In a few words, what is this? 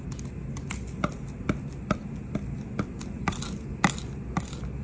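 ink knife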